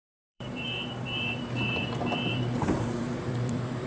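Sydney Trains double-deck electric train standing at a platform with a steady hum. Four short high beeps of a door-closing warning sound in quick succession, followed by a single knock about three seconds in.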